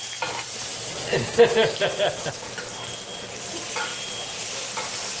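Butter sizzling in a cast iron skillet around a bone-in ribeye as it is spoon-basted. There is a sharp tap about one and a half seconds in, and the sizzle grows louder a little past halfway.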